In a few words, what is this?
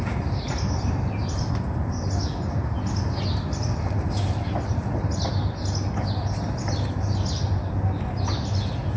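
birds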